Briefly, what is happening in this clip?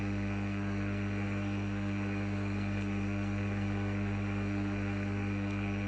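Hot air rework gun blowing steadily onto an ECM circuit board, its blower giving a constant hum with a hiss of air, while a replacement MOSFET is soldered into place.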